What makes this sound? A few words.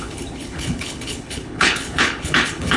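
vegetable peeler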